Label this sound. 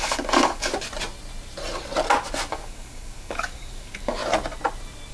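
handling noise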